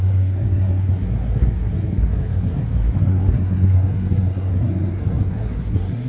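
Steady low engine rumble with a constant deep hum.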